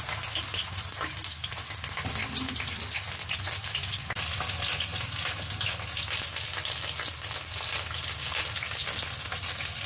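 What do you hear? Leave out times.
Stuffed green capsicums (bell peppers) shallow-frying in a few tablespoons of oil in a non-stick kadai, with a steady sizzle and a dense crackle of small pops.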